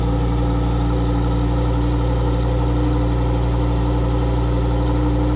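Lamborghini Huracán STO's 5.2-litre V10 idling steadily, heard from right behind its exhaust tips; the exhaust is valve-controlled and has no particulate filter.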